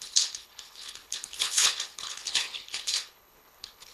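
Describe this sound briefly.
Foil trading-card pack wrapper crinkling and tearing as it is opened by hand.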